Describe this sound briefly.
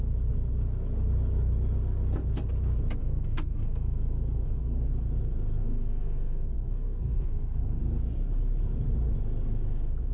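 Volkswagen van's engine running, heard from inside the cab as a loud, steady low rumble while the van moves slowly.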